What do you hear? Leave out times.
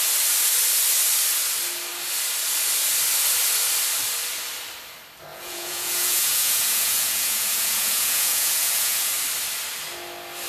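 Smoke machine hissing loudly as it blows out a steady jet of smoke.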